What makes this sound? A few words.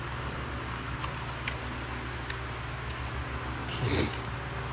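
hum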